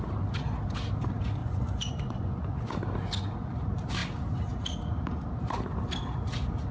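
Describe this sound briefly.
Tennis racket striking the ball in a baseline rally.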